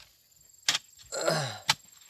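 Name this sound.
digging bar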